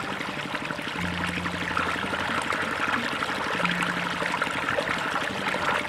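Water gushing from the open end of a large irrigation pipe and splashing into a pool: a steady rushing and splashing.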